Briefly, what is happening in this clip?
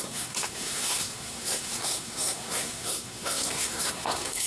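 Pencil sketching on paper: quick, repeated scratchy strokes as lines are drawn and gone over, with an occasional sharper tick of the lead on the page.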